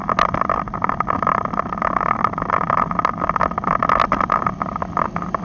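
A road bicycle being ridden on asphalt, heard through a handlebar-mounted camera: a steady rush of wind and road rumble, with frequent irregular sharp clicks and rattles from the bumps.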